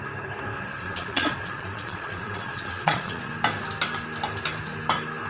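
Cashew nuts and raisins sizzling as they fry in ghee in a kadai, with about seven sharp clicks as they are stirred against the pan.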